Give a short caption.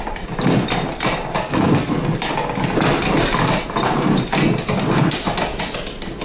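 Projector ceiling-mount extension pole being screwed by hand into its ceiling plate.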